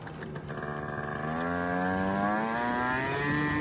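Moped engine pulling away and accelerating: its pitch holds low for about a second, climbs steadily, then steps up higher near the end.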